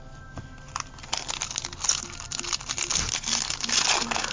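Foil wrapper of a 2009 SP Authentic baseball card pack being torn open and crinkled by hand. A dense run of crackles starts about a second in, with the loudest tear near the end.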